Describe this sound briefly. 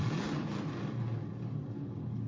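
Cammed 6.0-litre LS V8 running through a muffler-delete exhaust.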